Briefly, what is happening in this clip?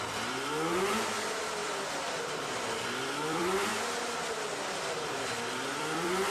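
Vintage Polaris snowmobile's liquid-cooled 340 two-stroke twin running, first at a steady idle.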